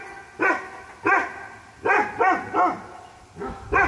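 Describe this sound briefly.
Dog barking repeatedly at a white-tailed deer, in runs of several quick barks broken by short pauses.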